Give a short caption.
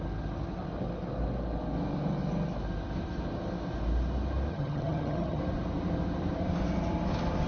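Interior of a 2008 Orion VII Next Generation hybrid bus on the move, with the Cummins ISB diesel and BAE Systems HybriDrive electric drive running.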